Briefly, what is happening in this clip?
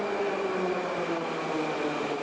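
Metrowagonmash 81-717/714 metro train running into the station and braking to a stop.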